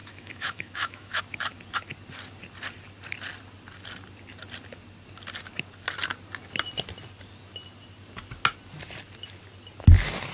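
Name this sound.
grooming brush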